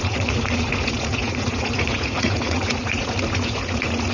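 Thick chicken masala sizzling and bubbling in a kadai over a high flame, a steady hiss with many small crackling pops and a few louder ones. The masala is frying until the oil separates from it.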